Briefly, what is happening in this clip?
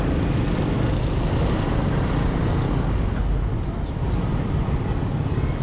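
Busy street traffic of auto-rickshaws and motorcycles, with a steady mix of engine and road noise.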